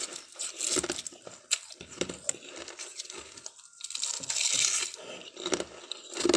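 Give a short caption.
Frosty ice being bitten and crunched.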